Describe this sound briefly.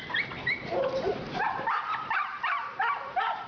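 A pit bull barking and yelping.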